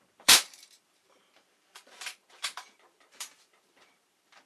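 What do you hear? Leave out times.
Three shots from a .22 Hammerli Pneuma air rifle, each a sharp crack.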